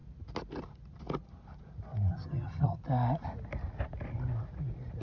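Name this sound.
digging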